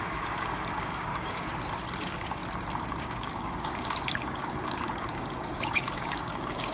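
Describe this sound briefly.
Small pump-driven tabletop fountain trickling steadily, a thin stream of water falling from its spout into the bowl below.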